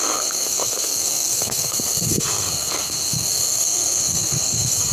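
Steady, high, even chirring of a night insect chorus. A single sharp click comes about one and a half seconds in, followed by a few soft low bumps.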